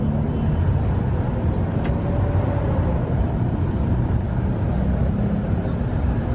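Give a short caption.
Steady street traffic noise with engines running past.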